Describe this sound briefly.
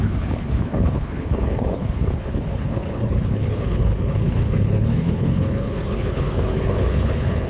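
Motorcycle engine and surrounding traffic heard from the pillion seat of a motorcycle taxi riding in city traffic.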